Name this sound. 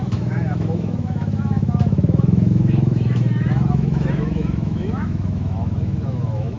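motorbike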